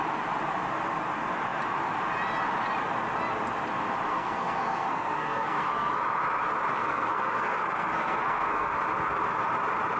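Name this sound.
road traffic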